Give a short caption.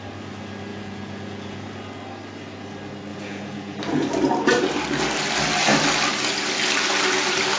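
Toilet flushing from a concealed high-level cistern worked by a wall push button.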